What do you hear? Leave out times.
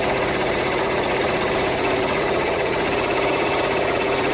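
Baby Lock Enterprise ten-needle embroidery machine stitching steadily at its 1000-stitches-per-minute setting, a fast even chatter of the needle bar and hoop drive.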